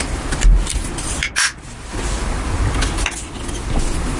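A plastic spatula scraping eyeshadow out of a small plastic makeup compact: light scratchy clicks, one sharp click about one and a half seconds in, over a low handling rumble.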